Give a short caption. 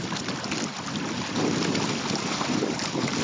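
Wind buffeting the microphone over water sloshing and splashing against the hull of a Hobie Tandem Island sailing kayak under way in a chop.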